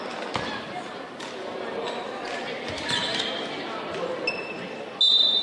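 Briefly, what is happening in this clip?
Basketball game court sound in a large, echoing hall: a ball dribbling on the hardwood, short sneaker squeaks and scattered voices from players and the crowd.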